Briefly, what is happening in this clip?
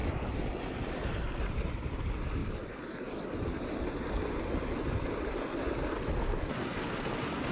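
Canal spillway outflow gushing into the canal: a steady rush of churning water, with wind buffeting the microphone.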